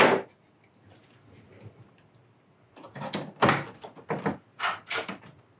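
Plastic cover panel of a Mitsubishi Kirigamine FZ wall-mounted air conditioner being unclipped and pulled off: one sharp snap just after the start, then after a quiet pause a quick run of plastic clicks and knocks.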